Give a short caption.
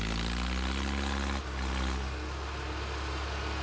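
Mahindra Arjun tractor's diesel engine labouring under heavy load as it hauls a trolley full of soil, its revs rising and falling again and again.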